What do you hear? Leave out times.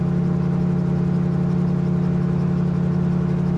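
Magni Gyro M16 gyrocopter in cruise flight: its engine and pusher propeller drone steadily at constant power.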